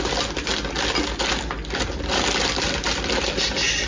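Plastic bag of berries crinkling as it is shaken and tipped, with the berries dropping and clicking into a bowl on a kitchen scale in a quick, irregular patter.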